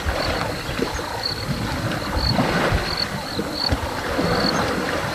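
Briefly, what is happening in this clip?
Water sloshing and splashing as African elephant bulls wallow and push against each other in a waterhole, with uneven surges of splashing.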